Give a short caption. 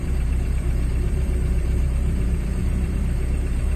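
Aircraft pushback tow tractor's engine running under load while pushing the airliner.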